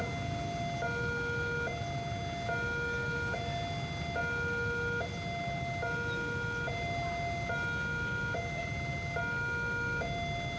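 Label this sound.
level crossing alarm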